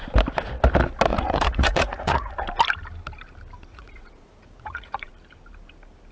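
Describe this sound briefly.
Water sloshing and gurgling around an underwater camera, with many sharp clicks and knocks.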